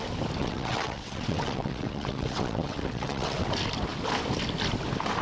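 Wind buffeting the microphone over the rush of water along the hull of a Topper Topaz dinghy sailing through chop. Spray splashes over the bow several times.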